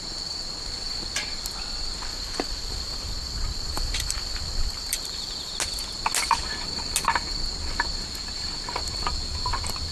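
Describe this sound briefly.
A steady, high insect trill.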